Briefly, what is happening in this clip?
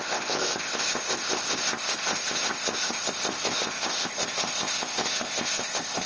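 Stuart 5A steam engine starting up.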